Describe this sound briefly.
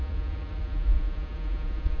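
Steady electrical hum with many evenly spaced overtones, unchanging throughout.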